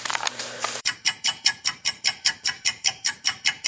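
Fast, evenly spaced ticking like a clock, about six sharp ticks a second, starting about a second in, with a few faint clicks before it.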